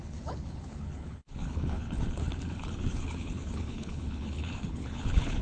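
Wind rumbling on a phone microphone outdoors, with a few footstep knocks near the end; the sound cuts out completely for a moment under one and a half seconds in.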